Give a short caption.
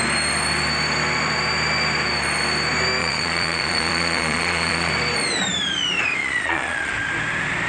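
Hydraulic pile press's engine-driven power unit running.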